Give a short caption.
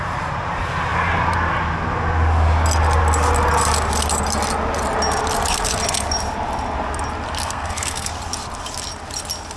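Metal climbing carabiners and gear clinking and jangling in short, scattered clicks as they are handled at a bolted anchor, over a low steady rumble.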